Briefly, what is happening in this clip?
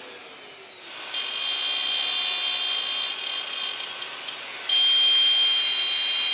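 Plunge router cutting short slots into a cherry tabletop tenon, turning the outer peg holes into slots.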